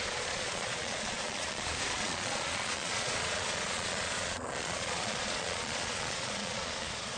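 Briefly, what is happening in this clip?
Rainwater pouring down through a street storm drain grate.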